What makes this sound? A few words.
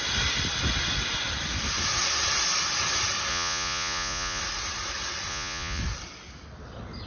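frying pan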